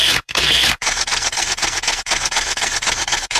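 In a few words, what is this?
noise effect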